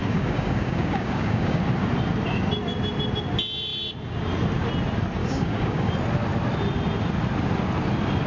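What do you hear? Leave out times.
Busy street traffic: motorcycle and car engines running steadily, with vehicle horns tooting briefly several times and voices in the background.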